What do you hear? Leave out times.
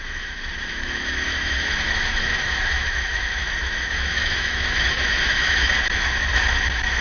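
On-board sound of a KTM 950 motorcycle's V-twin engine running at road speed, largely buried under wind rumble on the microphone.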